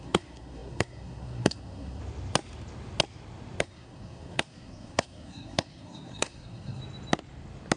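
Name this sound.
knife chopping wood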